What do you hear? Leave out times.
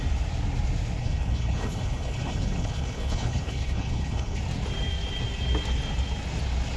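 Jeep engine running and its body jolting as it drives over a rough dirt track.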